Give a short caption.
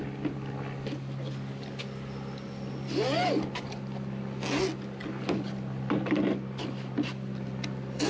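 Utility knife trimming excess window-screen mesh along an aluminium screen frame: scattered short scrapes and clicks of blade and mesh against the frame. A steady low hum runs underneath.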